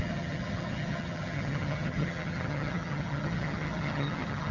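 Military Humvees' diesel engines running steadily as the armoured vehicles drive past on a dirt track. The sound cuts off abruptly near the end.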